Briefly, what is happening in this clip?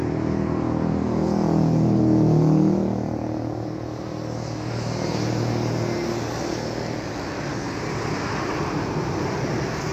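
A motor vehicle's engine running steadily.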